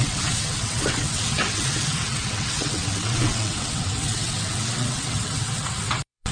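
Raw chicken pieces sizzling in hot oil in a wok as they are stirred and tossed with a spatula, with a few sharp clicks of the utensil against the pan. The sound cuts out for a moment about six seconds in.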